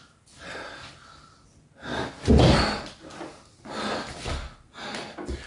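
A man gasping and panting heavily in rough bursts about a second apart, with one loud thump about two and a half seconds in, as of a body knocking against a door. The sound cuts off suddenly near the end.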